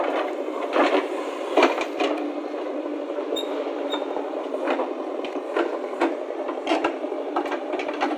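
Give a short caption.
A JCB 3DX backhoe loader working soil: a steady machine noise with irregular knocks and clatter as the bucket digs and dumps earth into a steel tractor trolley.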